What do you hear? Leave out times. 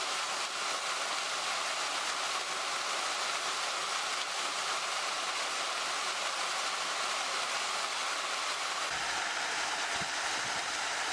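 Fountain water jets spraying and splashing down into the basin: a steady rush of falling water.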